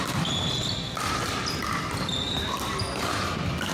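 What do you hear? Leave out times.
Pickleball rally.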